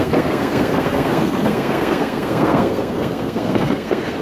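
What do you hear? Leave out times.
Ocean surf breaking and washing among rocks, with wind buffeting the microphone.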